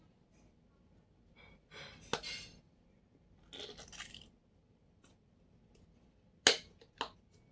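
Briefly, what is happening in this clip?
Scattered sharp clinks and taps of glass jars, bowls and metal utensils being picked up and set down while a wrap is assembled.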